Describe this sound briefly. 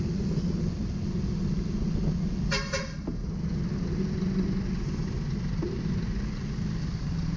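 Motorcycle engine running steadily at low speed, with road and traffic noise around it.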